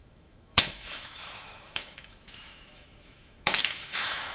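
Two shots from an AR-15 in .300 Blackout firing subsonic rounds, about three seconds apart. After the first there is a sharper clang and a thin ringing as a bullet strikes the hanging steel target.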